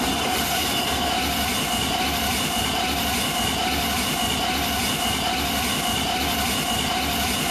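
A train passing at speed: a steady rumble and clatter of wheels on rails, with a steady high squeal of wheels over it.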